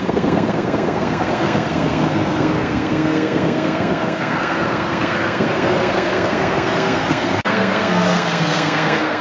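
BMW Z4 roadster's engine running as the car rolls slowly past, with a steady outdoor noise around it. The sound drops out for an instant near the end.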